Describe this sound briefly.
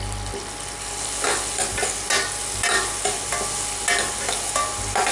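A metal ladle stirring shallots, tomatoes and chillies frying in oil in a stainless steel kadai.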